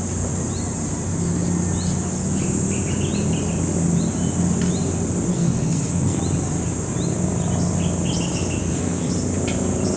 Soundscapes > Urban
250822 2937 PH Calm morning in a Filipino suburb
Calm morning in a Filipino suburb. I made this recording during a calm morning, from the terrace of a house located at Santa Monica Heights, which is a costal residential area near Calapan city (oriental Mindoro, Philippines). One can hear cicadas, roosters and dogs barking in the distance, birds chirping, some distant traffic, and few human activities in the surroundings. Recorded in August 2025 with an Olympus LS-P4 and a Rode Stereo videomic X (SVMX). Fade in/out applied in Audacity.
chirping, day, barking, traffic, morning, dogs, general-noise